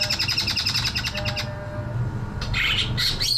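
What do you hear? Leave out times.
Male green leafbird (cucak ijo) singing loudly.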